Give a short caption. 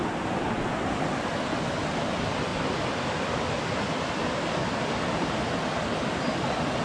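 Steady rushing of a small waterfall and the shallow stream below it running over rocks.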